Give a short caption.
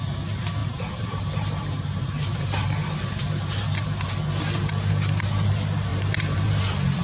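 Steady high-pitched insect trill.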